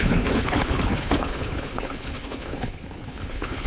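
Mountain bike rolling down a dirt singletrack: tyres on dirt and roots under a steady low rumble, with irregular clicks and knocks from the bike over the bumps.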